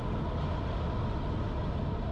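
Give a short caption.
Wind buffeting the microphone over the tyre noise of a road bike rolling fast on asphalt, a steady rush as speed falls from about 40 to about 30 mph.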